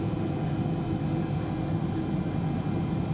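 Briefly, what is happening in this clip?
Boeing 777-200ER engines and airflow heard from inside the cabin on final approach: a steady drone with thin whining tones.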